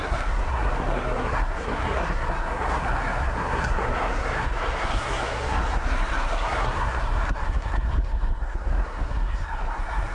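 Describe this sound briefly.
Car cabin noise while driving.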